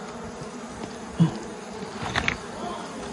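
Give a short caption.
Wild honeybees buzzing in a steady hum as the colony is scooped by hand out of a rock crevice, with a few short knocks and rustles of handling.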